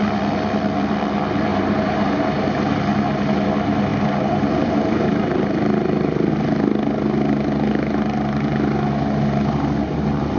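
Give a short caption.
AgustaWestland AW109 Grand helicopter's twin turbine engines and main rotor running steadily on the ground.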